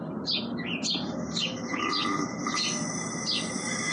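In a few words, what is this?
bird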